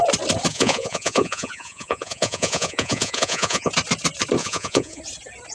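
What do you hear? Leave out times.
Irregular knocks and taps in clusters, from hand building work on a wooden egg rack inside an old refrigerator being made into an incubator. Short bird calls sound faintly now and then.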